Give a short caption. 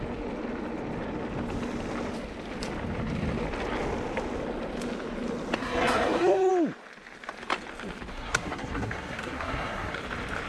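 Riding noise of a mountain bike on dry dirt singletrack: steady wind buffeting on the bike-mounted microphone mixed with tyre and trail rumble.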